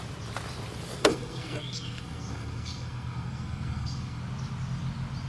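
Birds chirping a few times, short curving calls, over a steady low hum, with a single sharp click about a second in.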